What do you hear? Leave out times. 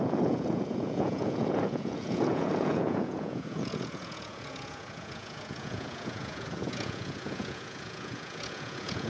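Fiat 640 tractor's four-cylinder diesel engine running under load as it pulls a tine cultivator through the soil.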